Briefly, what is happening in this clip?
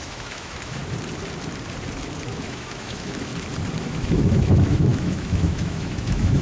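Steady rain falling on leaves and undergrowth.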